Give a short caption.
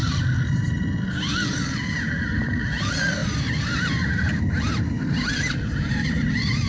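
Small electric RC rock crawler's motor and gears whining, rising and falling with the throttle as it climbs rock, with tyres scraping and clicking on stone.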